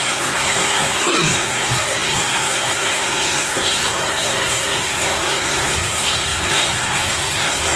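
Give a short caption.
Water from a twin-tub washing machine gushing steadily out of its drain hose onto a tiled floor.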